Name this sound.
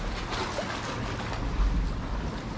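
kayak paddling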